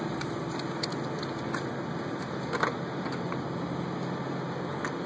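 Steady low hum of a motor vehicle's engine running, which fades about four and a half seconds in. A few light clicks sound over it.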